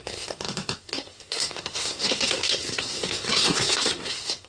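Paper crinkling and rustling as printed sheets and a card are handled, in uneven spurts, going quiet just before the end.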